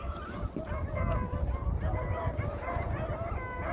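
A pack of hunting hounds baying on a rabbit's trail, many short overlapping calls a few each second.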